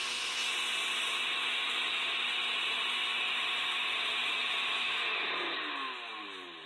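Osterizer 10-speed blender running empty on high speed, a loud steady motor whine. About five seconds in it is switched off and the motor winds down, its pitch falling over about two seconds.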